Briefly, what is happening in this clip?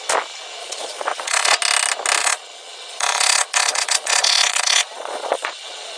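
Welder tacking a steel patch panel into a rusted sill (rocker panel).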